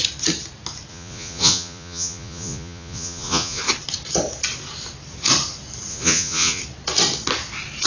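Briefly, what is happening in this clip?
Cards of a board game being handled, flipped over and slid on a play mat: soft snaps and scrapes, about a dozen, spread irregularly.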